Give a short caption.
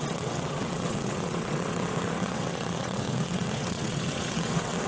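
Several racing garden tractors' small engines running together as they lap a dirt track, a steady overlapping engine drone.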